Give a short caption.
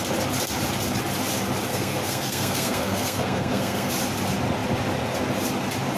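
Steady mechanical running noise with a low droning hum and faint irregular ticks, holding at an even level throughout.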